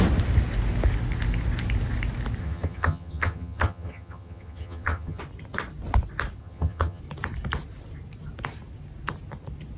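A low steady rumble, then, from about two and a half seconds in, a cat biting and chewing on a string toy: faint, irregular sharp clicks and crunches.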